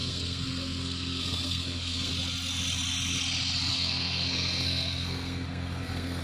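Heavy diesel construction machinery running steadily: a constant low engine drone, with a higher hiss that swells and fades around the middle.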